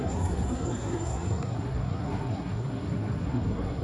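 Busy city street ambience: steady traffic noise mixed with the chatter of a crowd of people.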